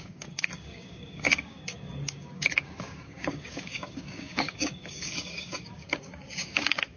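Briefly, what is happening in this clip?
Thin shale slabs clacking and snapping as they are handled and broken by hand.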